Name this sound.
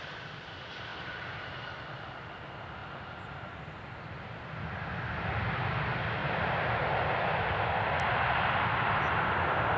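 jet airliner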